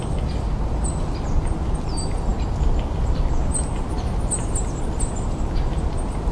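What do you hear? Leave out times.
Small birds chirping, short high calls scattered throughout.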